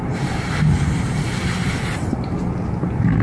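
Breath blown through a drinking straw onto wet resin to push it into cells: a long airy hiss of blowing lasting nearly two seconds, then a louder, deeper puff of breath near the end.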